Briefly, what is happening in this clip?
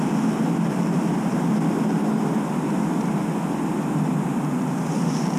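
Steady low background rumble.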